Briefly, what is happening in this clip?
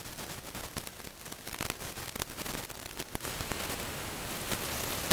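Knife cutting a sheet of Depron foam, heard as a dense crackling hiss full of small clicks.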